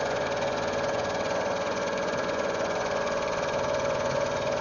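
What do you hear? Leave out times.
Computerized embroidery machine running steadily as it sews a placement stitch, with a fast, even stitching rhythm.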